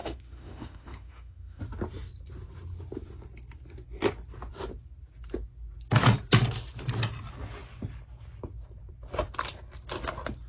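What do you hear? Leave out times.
Hand work on a dress shoe's bottom at a cobbler's bench: irregular clicks, scrapes and tearing sounds of leather and shoe parts being handled.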